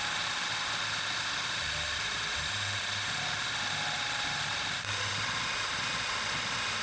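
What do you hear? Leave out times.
CNC mini mill spindle running with a small end mill cutting a brass checker: a steady high whine with hiss.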